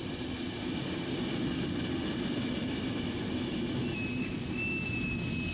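Regional passenger train at the station platform, a steady low rumble. A high, thin, steady whine joins about four seconds in.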